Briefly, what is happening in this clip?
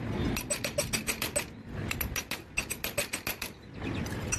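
A hammer beating a steel rebar rod laid on an old hammer head used as an anvil: fast flurries of sharp metal-on-metal blows with short pauses between them. The rod's end is being flattened to forge a homemade long drill bit.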